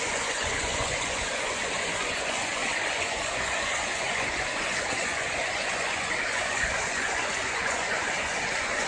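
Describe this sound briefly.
Shallow river rapids rushing over rocks: a steady, even rush of flowing water.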